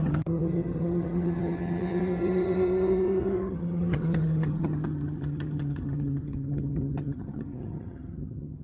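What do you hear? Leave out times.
Legends race car, powered by a Yamaha motorcycle engine, running laps on an oval track.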